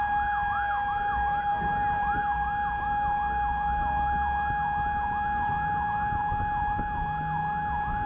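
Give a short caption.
Fire truck sirens sounding while the truck drives.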